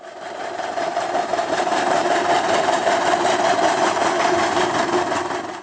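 An engine running steadily with a fast, even clatter, fading in at the start and fading out near the end.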